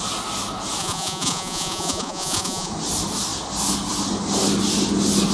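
White cloth wiping a chalkboard clean: quick back-and-forth rubbing strokes, about three a second.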